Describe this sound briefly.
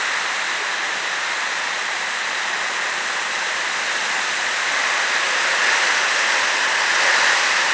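Steady, loud hurricane rain, a constant hiss with no letup.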